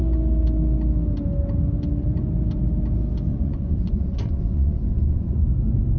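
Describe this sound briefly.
Car driving, heard from inside the cabin: a steady low rumble of engine and tyres on the road.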